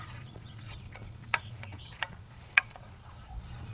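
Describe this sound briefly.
Wooden practice swords knocking together as they clash.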